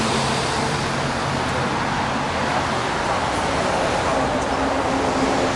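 City street traffic: vehicle engines running steadily with a low hum over the road noise.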